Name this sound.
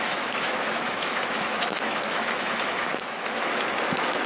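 rain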